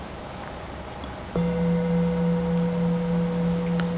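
A metal singing bowl struck once about one and a half seconds in, then ringing on steadily with a low tone and a higher overtone, marking the end of a short silent meditation.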